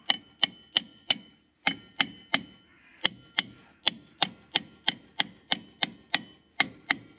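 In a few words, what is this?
hammer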